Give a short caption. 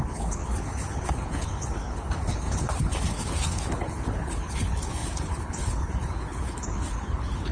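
Goats moving about, with faint scattered hoof steps and small knocks over a low steady background noise.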